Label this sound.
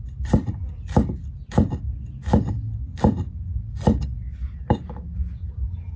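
knife chopping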